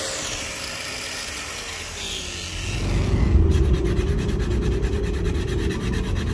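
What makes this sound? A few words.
sanding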